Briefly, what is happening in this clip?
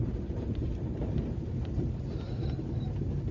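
A car driving on a rough dirt road, heard from inside the cabin: a steady low rumble of engine and tyres, with faint small knocks and rattles.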